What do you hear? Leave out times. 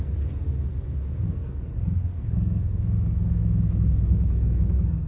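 Diesel engine of a Volvo 8700 bus running, heard from inside the bus.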